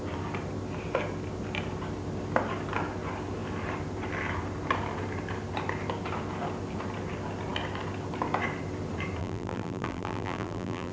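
Folded paper origami modules being handled and slotted together by hand: scattered soft rustles and small clicks of the paper, over a steady low hum.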